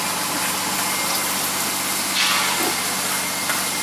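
Steady low mechanical hum of a running motor, like an idling engine. A brief rustle comes about two and a half seconds in.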